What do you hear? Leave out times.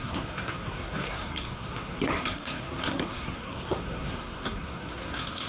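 Eating by hand: small clicks and taps of fingers picking rice and fried fish off a ceramic plate, with soft chewing.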